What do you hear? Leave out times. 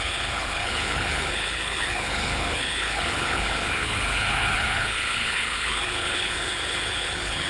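1974 Cushman Trackster's engine running steadily as the tracked vehicle drives through marsh, its pitch wavering up and down several times.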